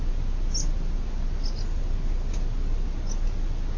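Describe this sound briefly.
Summer woodland ambience heard from inside a tent: a low steady background rumble, scattered brief high chirps and a few sharp ticks.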